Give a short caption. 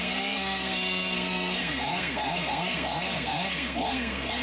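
Two-stroke gas chainsaw cutting a notch into a palm trunk.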